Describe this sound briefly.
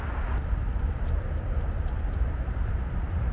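Steady outdoor background noise with a low rumble and a few faint high chirps.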